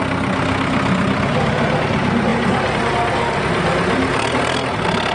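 Ford 6610 tractor's turbocharged four-cylinder diesel engine running at a steady pitch as the tractor drives along.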